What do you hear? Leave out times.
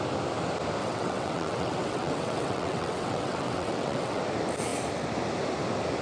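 Water pouring steadily over a low stepped concrete weir into the pool below, a constant, even rush.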